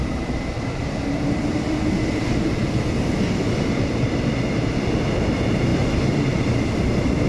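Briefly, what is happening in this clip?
Busan Metro Class 1000 electric train pulling into an underground station platform.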